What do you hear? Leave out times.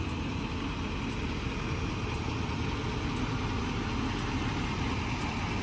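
A steady low rumble, like an engine idling, with no pauses or changes.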